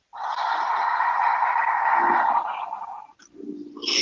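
A person's long, audible breath of about three seconds, drawn through the mouth as one even hiss: a slow paced yoga breath.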